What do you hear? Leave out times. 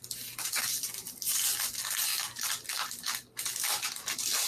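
Foil trading-card pack wrapper being torn open and crinkled.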